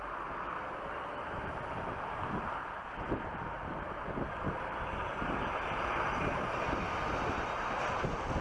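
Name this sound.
lorry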